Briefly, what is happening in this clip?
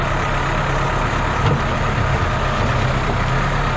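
Tractor engine running steadily while the front loader works.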